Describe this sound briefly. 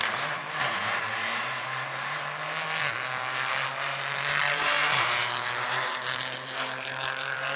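Rally car engines running hard on a stage, their pitch climbing and dropping through gear changes and lifts off the throttle.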